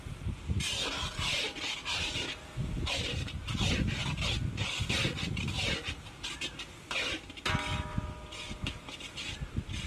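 Long metal spatula scraping and stirring in a large iron kadai in quick repeated strokes, with the pan ringing twice when struck, about seven seconds in and near the end.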